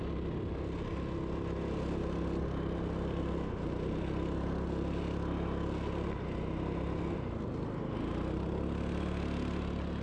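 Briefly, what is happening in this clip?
Motorized snowboard's small petrol engine running steadily under way, its pitch dipping and rising slightly now and then.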